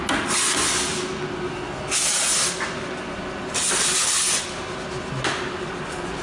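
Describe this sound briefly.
Primer being sprayed onto a part in short hissing bursts.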